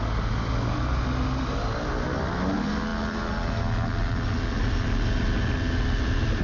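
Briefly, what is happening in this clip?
Pegasus XL-SE microlight trike's engine and pusher propeller running as it taxis on grass, the engine speed rising and falling a few times.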